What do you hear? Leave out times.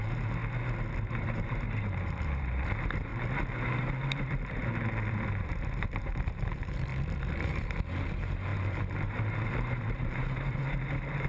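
Racing quad's engine heard from a camera mounted on the machine, revving up and down under hard throttle.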